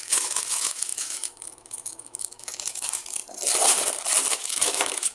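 Clear plastic packaging crinkling and rustling as it is handled around a small accessory. There are two spells: one in the first second and a half, and a louder one from about three and a half seconds in to near the end.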